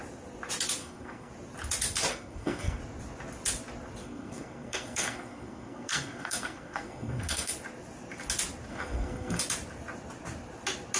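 Ratchet-head torque wrench clicking in short bursts, roughly once a second, as the intake manifold bolts are tightened down in sequence.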